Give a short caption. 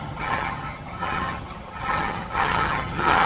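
A chain of matchsticks igniting one after another: a continuous crackle and fizz of match heads flaring, with scattered sharp pops.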